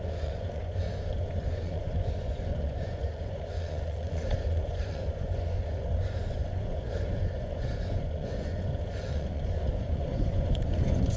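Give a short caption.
Steady rumble of tyre, road vibration and wind on a road bike's handlebar-mounted camera during a climb.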